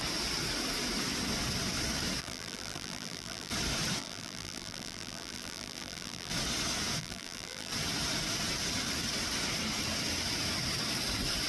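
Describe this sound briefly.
Convective rain shower falling on palm fronds, trees and clay-tiled roofs: a steady hiss.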